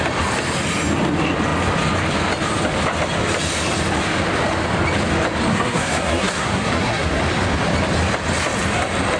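Coal train's cars rolling past: a steady, loud rush of steel wheels on the rails with occasional clicks.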